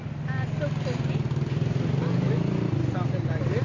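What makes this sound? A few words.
vehicle engine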